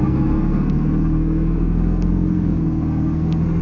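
Ford 7.3 turbo-diesel V8 pulling the truck along the road, a steady engine drone heard from inside the cab.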